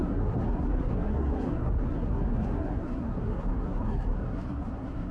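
Steady city street background: a hum of distant traffic with a low rumble, and faint ticks of footsteps on pavement.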